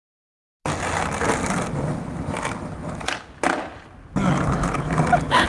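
Skateboard wheels rolling on a street, with several sharp clacks of the board popping and landing during kickflip attempts. The sound starts suddenly about a second in.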